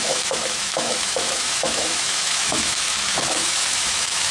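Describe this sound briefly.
Chicken and onion sizzling in a hot stone-coated frying pan with soy sauce just poured in, a steady hiss. A wooden spatula stirs the pan.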